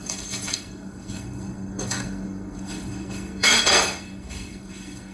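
Cooking pot and metal utensils clinking and scraping as the kangkong goes into the sinigang, with one loud clatter about three and a half seconds in, over a steady low hum.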